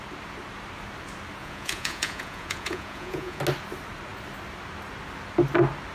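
Light clicks and taps of hands handling paper boxes and a roll of tape on a wooden table, with a pair of louder knocks near the end.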